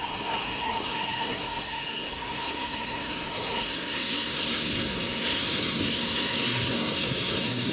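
Steam locomotive pulling into a station: a steady, thin high tone held until about four seconds in, then a loud hiss of steam that takes over for the rest of the time.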